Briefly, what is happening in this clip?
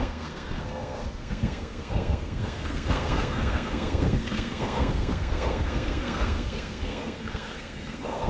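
2021 Trek Slash 7 mountain bike descending a dirt flow trail, recorded close by on a GoPro: a steady rush of tyre noise and wind on the microphone, broken by many rattles and knocks as the bike runs over bumps.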